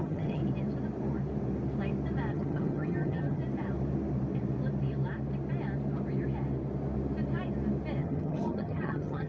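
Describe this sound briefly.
Saab 340B+ GE CT7-9B turboprop engine and propeller running steadily just outside the cabin window, a deep drone of several steady tones while the aircraft taxis.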